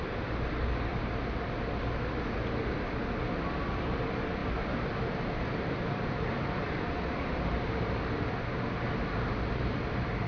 Su'ao Station, Taiwan - in the station hall
Sitting in the station hall, Ceilinged space station, When passengers rarely, Zoom H4n+ Soundman OKM II